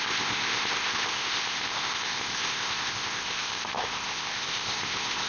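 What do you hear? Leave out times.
Raw meat sizzling on a slate stone heated over a wood fire.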